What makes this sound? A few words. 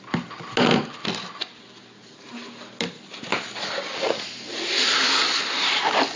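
paper poster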